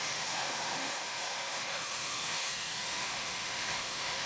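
Gas torch flame hissing steadily while it heats copper statue parts for brazing with a filler rod.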